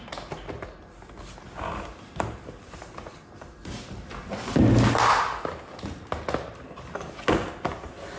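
Handling noises from a plastic hose reel and its garden hose as the hose is fed onto the drum: scattered light clicks and taps, with one louder thump and rustle about four and a half seconds in.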